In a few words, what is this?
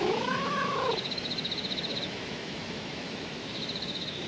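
cat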